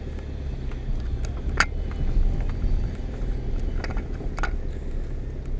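Car engine and road rumble heard inside the cabin of a moving car, steady and low, with a few short sharp clicks or knocks, the loudest about one and a half seconds in.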